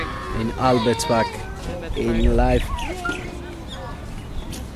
Albert Park, Durban, South Africa - I was a journalist in my country...
A gathering of makeshift shelters in a public park in the city of Durban, South Africa. A group of Congolese have been living here under plastic cover since June. Pots over open wood fires, washing on lines between the trees, many children are running around the huts. What happened? What made the group settle here under precarious conditions? What happens to the children when it's raining…? Gideon, a local passer-bye talks to Delphine, one of the group who is now living at Albert Park. Delphine responds with questions and songs and tells their story....
12 October 2008, 14:16